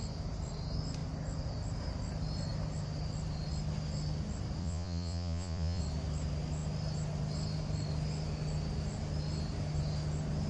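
Crickets chirping steadily, short even chirps about two a second, over a low steady hum. A single sharp click near the end.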